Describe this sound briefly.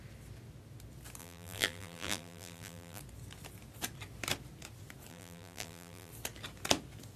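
Trading card packs and cards being handled on a table: scattered sharp clicks and taps with wrapper crinkling.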